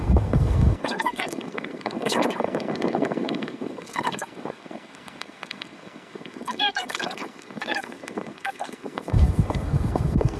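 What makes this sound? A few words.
animal calls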